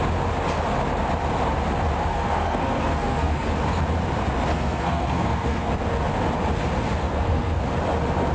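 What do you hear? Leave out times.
Ganz UV tram running along the track, heard from inside the passenger saloon: a steady rumble of the wheels and running gear with a steady whine over it and the rail joints clicking under the wheels.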